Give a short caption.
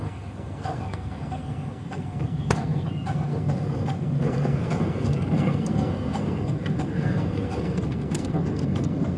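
Ride-on miniature train rolling past close by: a rumble of its wheels on the track with irregular clicks and clacks.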